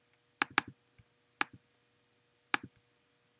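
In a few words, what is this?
computer mouse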